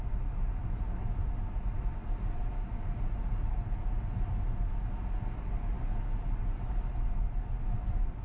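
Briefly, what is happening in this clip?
Steady road and tyre rumble heard inside the cabin of a Tesla Model X electric SUV driving at speed, with a faint steady high hum over it.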